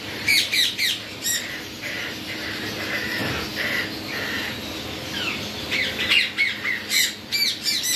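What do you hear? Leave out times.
Indian ringneck parakeets squawking in an aviary: a few sharp single calls.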